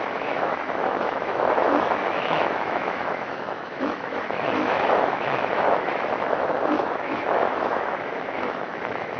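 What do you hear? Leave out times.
KTM 350 EXC four-stroke single-cylinder dirt bike engine running under load on a trail, largely buried under a steady noisy rush of wind and riding noise on a helmet-mounted microphone.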